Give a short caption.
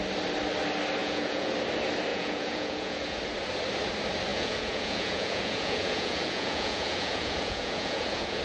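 Airliner engines running at an airport: a steady, loud rush of noise that holds level without a clear swell or fade.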